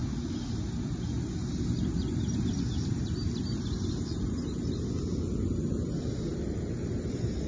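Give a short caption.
Steady low wind rumble on the microphone with a constant high, thin insect drone, as of crickets, throughout.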